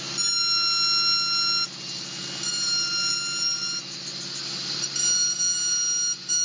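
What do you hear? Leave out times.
Hand gouge cutting wood in quick short strokes.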